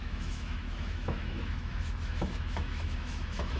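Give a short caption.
Braided aircraft landing-gear bungee cords being flexed and handled in gloved hands: soft rubbing with a few faint taps, over a steady low hum.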